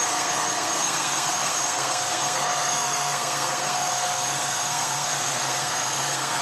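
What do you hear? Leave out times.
Canister vacuum cleaner running with a steady whine.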